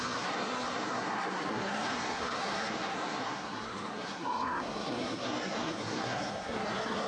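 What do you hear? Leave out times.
Steady rush of highway traffic and wind noise picked up by a patrol car's dashcam microphone on the road shoulder.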